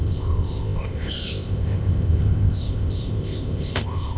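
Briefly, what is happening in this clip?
Outdoor birdsong.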